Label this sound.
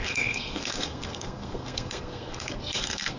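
bird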